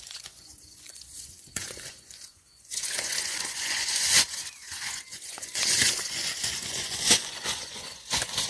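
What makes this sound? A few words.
food handling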